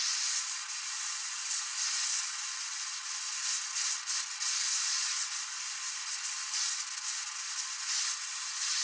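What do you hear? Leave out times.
Oxyacetylene torch flame hissing steadily while bronze brazing rod is melted into grooves in a steel plate.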